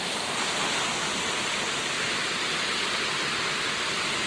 Sveio, Norwegen - Norway, Holsvik, water fall
The sound of a small water fall coming down the rocks here. Funny stereo effects by moving my head.
international sound scapes - topographic field recordings and social ambiences
20 July 2012, 17:30